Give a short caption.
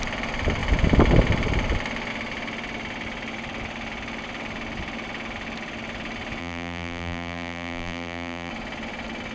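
Outdoor air-conditioner condenser units running with their three-blade fans spinning: first an old Amana, giving a steady hum with a hiss of moving air.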